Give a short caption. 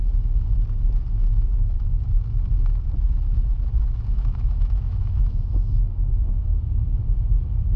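Steady low rumble of a BMW M140i xDrive's engine and road noise, heard from inside the cabin while it is driven slowly.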